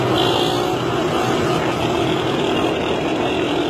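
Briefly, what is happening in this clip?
Small motorcycle engines running steadily at road speed during wheelies. The engine pitch rises and falls slightly as the throttle is held and eased.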